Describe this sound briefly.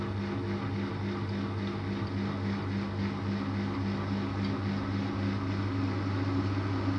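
Miele W 2597 front-loading washing machine running with a steady motor hum as the drum turns the wet cotton load, building up to an intermediate spin on a 75°C cottons wash.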